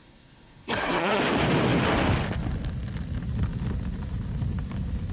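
A match flaring alight, heard close up: about half a second in, a sudden loud rush of hiss that settles into a steadier burning hiss with a few faint crackles.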